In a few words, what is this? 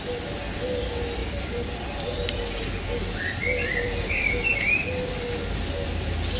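bird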